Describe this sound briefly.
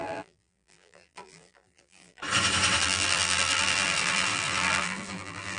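Hollowing tool cutting inside a spinning monkey puzzle wood vase on a lathe.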